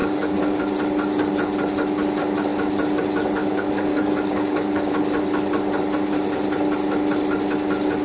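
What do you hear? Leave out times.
Milling machine running steadily while a form cutter machines the teeth of a rotary table's worm wheel held in a dividing head.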